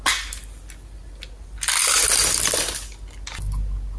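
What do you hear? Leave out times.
Small beads and glitter tipped out of plastic toy containers onto slime.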